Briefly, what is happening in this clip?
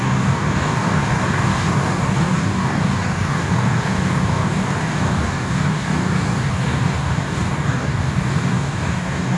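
Car driving on a wet road, heard from inside the cabin: a steady low drone of engine and road noise with the hiss of tyres on wet tarmac.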